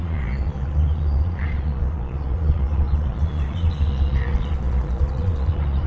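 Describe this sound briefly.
Low, uneven rumble of wind buffeting the phone's microphone.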